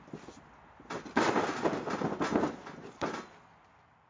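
Wrestlers taking a bump in a wrestling ring: a few light knocks, then about a second in a loud crash of bodies landing on the mat that rattles on for over a second, and one more sharp thud near the end.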